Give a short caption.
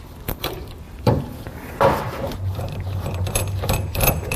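Scattered small metallic clicks and clinks of hand tools prying a retaining ring off a car's CV joint.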